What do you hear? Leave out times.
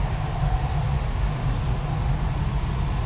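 Dassault Mirage 2000's single SNECMA M53 jet engine running at low taxi power as the fighter taxis: a steady low rumble with a hiss over it.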